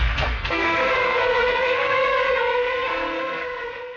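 Film soundtrack: one long, steady held tone, siren-like, that starts just under a second in and slowly fades out.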